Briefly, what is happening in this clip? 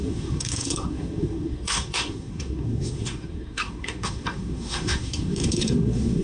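Torque wrench tightening cylinder-head bolts: short bursts of ratcheting and a few sharp clicks.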